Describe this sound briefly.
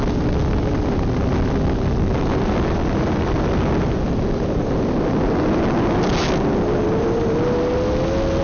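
Micro quadcopter's motors whining over a heavy steady hiss.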